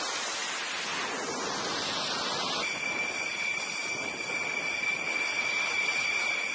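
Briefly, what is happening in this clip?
Loud, steady roar of jet engines at high power on a carrier flight deck, as F/A-18 Super Hornets run up and launch.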